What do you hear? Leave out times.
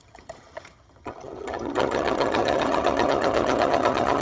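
Household electric sewing machine edge-stitching the folded hem of stretchy knit pants, its needle running in a fast, even rhythm.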